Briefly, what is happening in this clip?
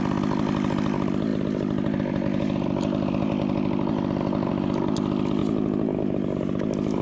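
A steady engine drone runs throughout.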